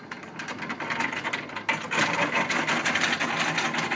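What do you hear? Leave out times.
Anchor chain rattling fast over the windlass as an Ultra stainless steel anchor self-launches from the bow roller and is winched back in, in two long runs of clatter.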